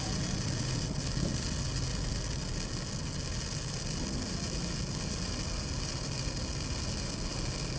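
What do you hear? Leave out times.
Wintech MIG 250 welder's arc crackling steadily as a bead is run along painted steel angle.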